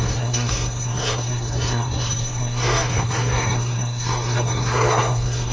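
Black felt-tip marker drawing on paper: a string of short, soft scratchy strokes, faint, spaced about every half second to a second.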